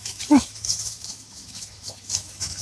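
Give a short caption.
Dry fallen leaves rustling and crackling under running puppies and footsteps: a scatter of small, light crackles throughout.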